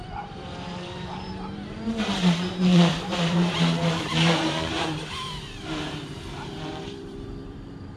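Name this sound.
RC helicopter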